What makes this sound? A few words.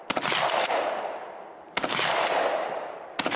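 shotgun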